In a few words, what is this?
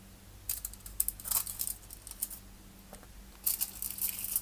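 aluminium foil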